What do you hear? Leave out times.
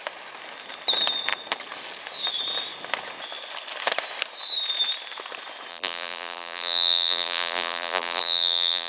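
New Year's Eve fireworks and firecrackers going off all over a city: a dense, irregular crackle of bangs and pops from many directions.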